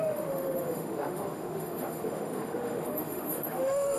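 Emergency vehicle siren wailing: one long rise and slow fall in pitch over about a second and a half, and a shorter swell near the end.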